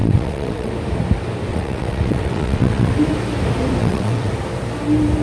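Steady low rumble of room background noise, with a few soft knocks and a brief faint hum near the end.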